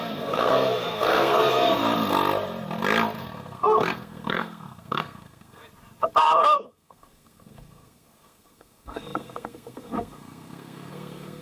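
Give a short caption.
Trail motorcycle engines running and revving unevenly as riders work along a dirt track.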